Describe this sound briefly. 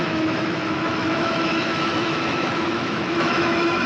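Paris Métro Sprague-Thomson train running along the track: a steady rumble with a held whine.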